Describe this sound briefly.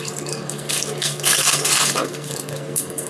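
Cookware being unpacked: clinks and knocks of glass pot lids and cast-aluminium pots being handled, with long stretches of rustling and crinkling from their plastic wrapping. A faint steady low hum runs underneath.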